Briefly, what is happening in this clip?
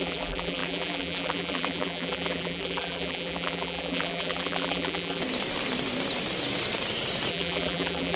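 Steady hiss of rain falling outdoors.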